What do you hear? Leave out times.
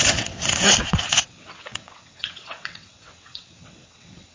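Close-miked chewing and mouth sounds of a person eating king crab meat.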